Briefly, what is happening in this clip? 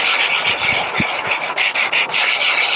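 Sandpaper scrubbed quickly back and forth over a glossy magazine page, scuffing the printed black background away to a textured, distressed surface.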